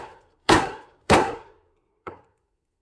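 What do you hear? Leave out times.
Plastic-faced mallet tapping metal wire inlay down into routed slots in a walnut board.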